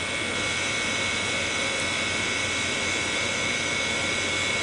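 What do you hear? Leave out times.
A machine running steadily during the air conditioner repair: an even hissing drone with a steady high whine held throughout.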